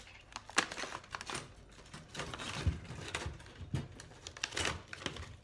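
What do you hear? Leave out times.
Paper packaging label crinkling and rustling as it is handled and pulled off a wire suet-feeder cage, with scattered sharp clicks and a few low knocks.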